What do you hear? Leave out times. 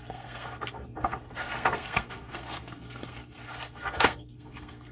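Paper pages of a picture book being handled and turned: rustling and crinkling with a few sharp page flicks.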